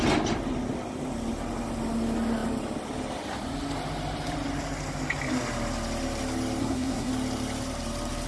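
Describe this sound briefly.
JCB long-reach excavator's diesel engine running steadily under load, with whining tones from the machine that step up and down in pitch several times as the boom and bucket work.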